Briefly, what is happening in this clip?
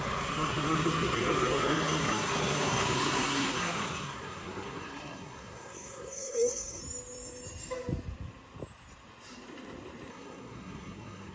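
Mack LR garbage truck with a Labrie Automizer automated side-loader at work: the diesel engine runs steadily.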